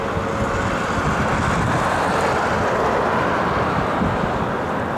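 Heavy mining machinery running, the engines of an excavator and a haul truck, with wind rushing over the microphone. The rushing swells about one and a half to two and a half seconds in, then eases.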